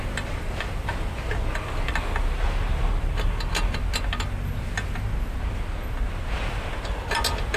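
Light metallic ticks and clicks from handling and fitting the key (caging) bolt into the back of a truck's air-brake chamber, scattered and irregular, with a quick cluster of clicks and a short scraping rush near the end.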